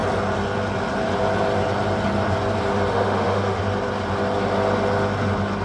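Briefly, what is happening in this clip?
Asko 12605 front-loading washing machine running in its rinse cycle.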